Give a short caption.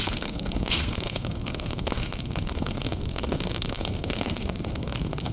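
Wood fire burning in a fireplace: logs crackling, with irregular sharp pops over a low steady hiss.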